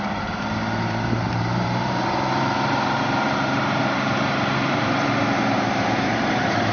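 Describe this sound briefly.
Detroit Diesel engine of a 1981 GMC Brigadier bucket truck running as the truck drives along, its pitch shifting slightly as engine speed changes.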